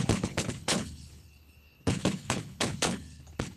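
Two rapid bursts of sharp gunfire reports, each about five cracks in under a second, the first at the start and the second from about one and a half seconds in.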